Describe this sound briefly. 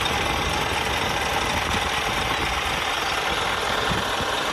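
Scania R490 truck's 13-litre inline-six diesel engine idling steadily.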